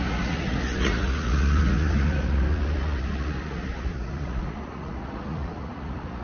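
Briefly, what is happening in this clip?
Road traffic on a multi-lane city street.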